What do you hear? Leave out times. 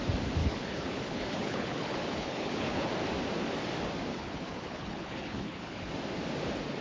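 Heavy monsoon surf breaking on a sandy beach: a continuous rushing wash that rises and falls as the waves come in. Wind gusts rumble on the microphone underneath.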